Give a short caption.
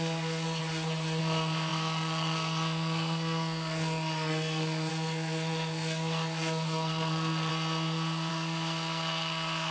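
Electric orbital sheet sander running steadily, its pad scrubbing over a wooden cheese board with cured epoxy resin to smooth away resin leftovers and imperfections.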